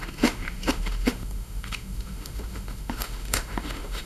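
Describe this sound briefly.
Close-miked chewing of a mouthful of sushi.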